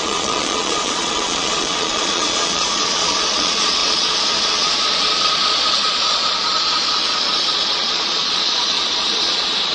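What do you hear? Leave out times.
Small feed pellet mill running steadily while pressing out green feed pellets, a constant mechanical drone with a steady high hum.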